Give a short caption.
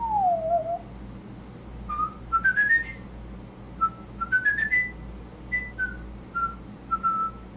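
A person whistling a loose tune in short phrases: held notes, quick rising runs and a couple of falling slides, with pauses between phrases, over a steady low hum.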